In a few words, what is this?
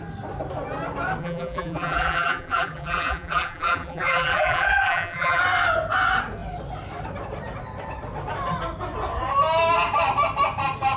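chicken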